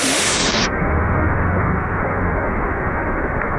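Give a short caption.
Shallow sea water washing over sand around the feet, with wind rumbling on the phone microphone.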